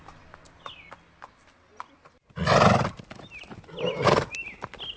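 A horse whinnying loudly twice, about two and a half and four seconds in, over the clip-clop of hooves on dry ground.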